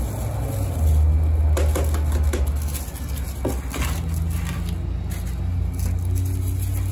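Corned black powder grains poured into a wire-mesh strainer and shaken through it to sift off the dust, a low rustle with a few short sharp clicks between about one and a half and four seconds in.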